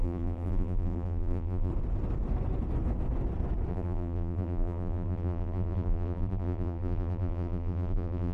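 Outboard-powered boats running at high speed: a steady engine drone under the rush of water and wake.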